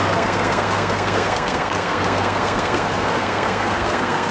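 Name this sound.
rain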